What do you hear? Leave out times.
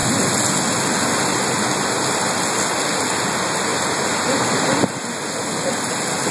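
Heavy rain falling steadily, a dense hiss, during a severe thunderstorm.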